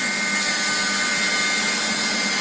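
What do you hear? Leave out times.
Small battery-powered electric motor of a toy cable car whirring steadily as it pulls itself along a string line: a faint, even whine.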